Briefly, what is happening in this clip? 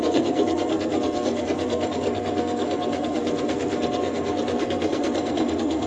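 Vevor mini metal lathe running with a steady motor and gear whine while turning down a small nitro engine cylinder sleeve.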